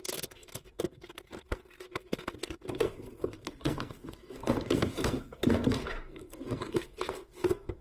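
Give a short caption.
Stitching thread being picked and ripped out of a cowboy hat's brim seam with a small hand tool.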